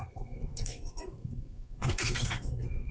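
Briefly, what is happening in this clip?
Fingernails picking and clicking at the plastic shrink wrap on a hardcover notebook.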